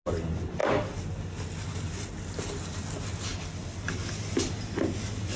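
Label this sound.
kitchenware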